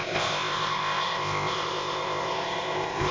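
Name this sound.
chainsaw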